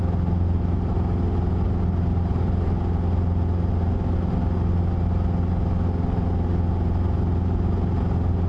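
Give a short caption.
Cessna 150's four-cylinder Continental O-200 engine and propeller droning steadily at climb power just after takeoff, heard from inside the cabin.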